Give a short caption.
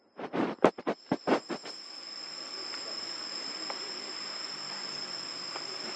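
Insects droning steadily.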